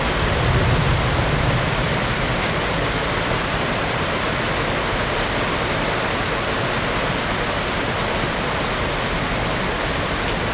São João, Portugal - Thunderstorm, Lisbon